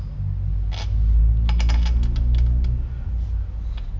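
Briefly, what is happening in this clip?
Steel bolts clinking as they are handled and set into the tappet cover by hand.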